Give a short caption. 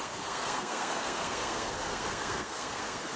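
Strong storm wind buffeting the camera microphone: a loud, even rushing noise that sets in abruptly and swells and eases in gusts.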